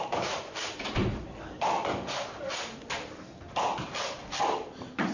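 Nerf Rival Artemis pump-action blaster firing foam balls in a rapid string of sharp, echoing shots, about two a second.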